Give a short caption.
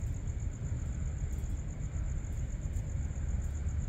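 Crickets trilling steadily at night, a continuous high pulsing chirr, over a low steady rumble.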